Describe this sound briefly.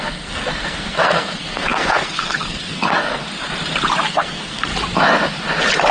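Water sloshing and splashing in irregular surges as a hooked wels catfish is played close in at the bank's edge.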